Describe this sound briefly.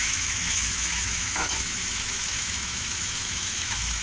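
Fish frying in shallow oil in an aluminium kadai: a steady high sizzle, broken a few times by short sharp clicks.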